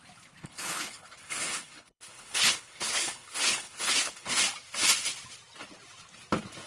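Rhythmic rough scraping or rubbing strokes, about two a second, with a brief cut-out about two seconds in and two dull thumps near the end.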